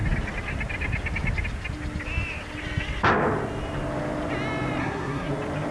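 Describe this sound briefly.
Gulls calling repeatedly over a low rumble.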